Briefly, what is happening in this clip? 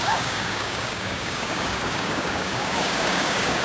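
Ocean surf.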